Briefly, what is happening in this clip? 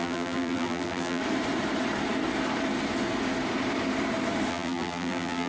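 Water boiling in a stainless steel pan over a steady low hum from the stove.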